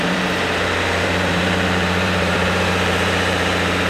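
Audi R18 LMP1 race car's V6 turbodiesel engine running at a steady, low, even note, with no revving.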